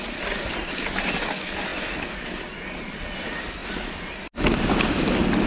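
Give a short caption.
Riding noise from a mountain bike on a trail: wind on the microphone, with tyre rumble and many small clicks and rattles.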